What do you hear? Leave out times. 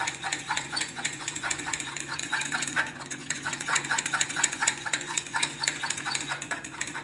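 A metal spoon stirring melted chocolate and cream in a small glass bowl, clicking and scraping against the glass in a fast, steady rhythm. A low steady hum sits underneath.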